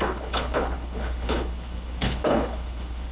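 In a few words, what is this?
cordless drill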